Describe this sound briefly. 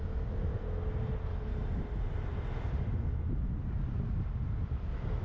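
Vespa scooter riding on a road, recorded on the moving bike: a steady low rumble of engine, wind and road noise. The engine's hum rises and falls in pitch with the throttle.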